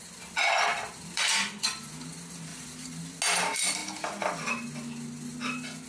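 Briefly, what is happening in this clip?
Steel hand tools clinking and knocking against steel stock and a steel workbench top in a string of irregular sharp clicks, with the light scrape of a scribe drawing a line on the steel.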